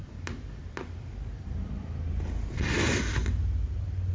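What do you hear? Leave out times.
Cross-stitch needle and cotton thread working through the fabric: two light clicks.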